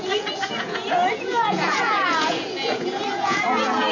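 Children's excited voices overlapping as they chatter and exclaim, with a high, falling exclamation about halfway through.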